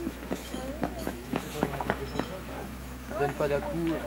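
A horse's hoofbeats on a sand arena: a run of short, irregular knocks, about four a second, over the first two and a half seconds.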